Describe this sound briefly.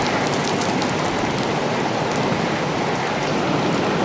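Typhoon storm ambience: a steady rushing noise of heavy rain and rough surf breaking against a concrete seawall.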